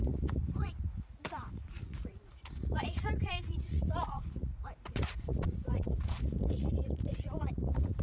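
Wind buffeting the microphone in strong, uneven gusts, with a few sharp cracks.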